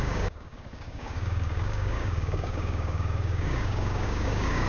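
KTM Duke 390's single-cylinder engine running steadily at low road speed, dipping briefly about half a second in.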